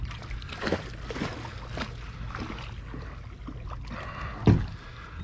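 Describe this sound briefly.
A hooked tarpon thrashing at the surface beside a boat: water splashing and sloshing, with several dull knocks.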